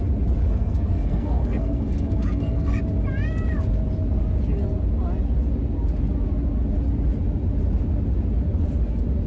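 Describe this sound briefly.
Airliner cabin noise just after landing: a loud, steady low rumble with a thin engine whine that falls slowly in pitch throughout, as the jet engines wind down while the aircraft rolls out.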